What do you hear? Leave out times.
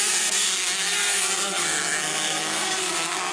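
Several TT dirt-track racing motorcycles at speed, loud, their engine notes rising and falling together as the riders throttle through a turn and accelerate away.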